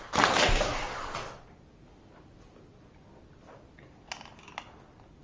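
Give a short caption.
Small electric Lego motors spinning propellers, with a steady high whine over a rushing whirr.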